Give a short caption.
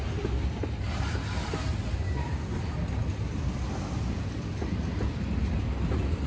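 A train rolling past on the rails: a steady, loud rumble of wheels and cars, with a few brief high wheel squeals.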